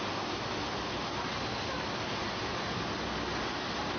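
Air conditioner running: a steady, even rushing noise with no breaks.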